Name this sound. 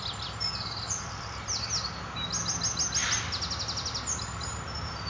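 birds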